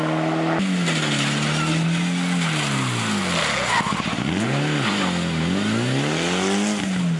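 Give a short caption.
Rally cars driven hard through bends one after another, engines revving high and dropping away again and again as the drivers lift off and shift gears. The engine note breaks off and changes suddenly a few times as one car gives way to the next.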